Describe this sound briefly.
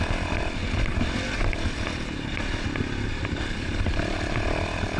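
Dirt bike engine running on a rough trail, its revs rising and falling as the rider works the throttle. Under it sits a heavy low rumble, with frequent short rattles and clicks from the bike jolting over the ruts.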